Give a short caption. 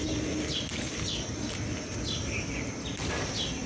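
Garden ambience: small birds chirping on and off over a steady high insect trill, with a few sharp clicks.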